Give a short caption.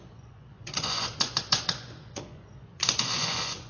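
Gas-shielded wire-feed (MIG) welder arc crackling in about ten short bursts with pauses between, over a steady low hum, as a broken part on a farm implement is welded.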